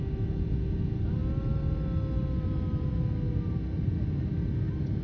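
Steady loud roar of a jet airliner's engines and cabin noise, heard from a window seat just behind the wing engine during the climb after takeoff. A fainter drawn-out higher tone sounds over it for a couple of seconds, starting about a second in.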